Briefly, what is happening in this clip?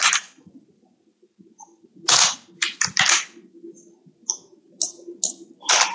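Computer keyboard keys tapped in irregular clusters of short clicks while code is typed and pasted.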